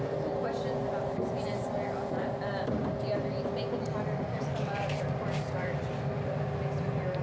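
Two short wooden knocks, about one and a half and two and a half seconds in, as a large wooden cutting board is lifted and set down. A steady low hum runs underneath.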